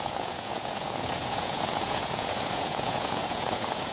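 Extremely heavy rain pouring down steadily, a dense even hiss of downpour.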